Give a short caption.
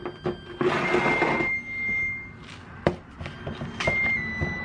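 Knocks and clicks of kitchen things being handled, and two spells of rough rubbing with a thin steady squeal.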